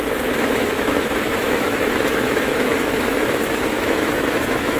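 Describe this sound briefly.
Heavy rain pouring down steadily, splashing on plants, paving and the water of an open tank.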